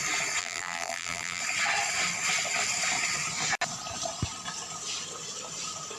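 Water boiling in the steaming pot under the cloth, a bubbling hiss. It turns quieter after a cut about three and a half seconds in.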